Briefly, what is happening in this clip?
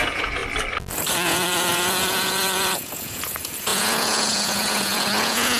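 80cc two-stroke motorized-bicycle engine accelerating the bike.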